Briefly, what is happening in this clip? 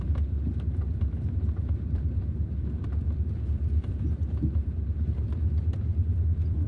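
A steady low rumble.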